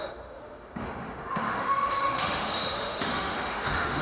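Basketball bouncing on a wooden gym floor during play, echoing in a large hall.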